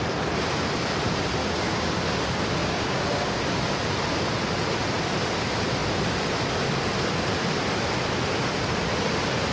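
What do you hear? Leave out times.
Muddy, rain-swollen river in spate: a steady, loud rush of fast-flowing floodwater.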